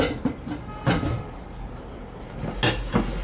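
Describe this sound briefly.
Metal serving spoon and pot lids clinking, scraping and knocking against cooking pots and plates: a dozen or so separate clatters.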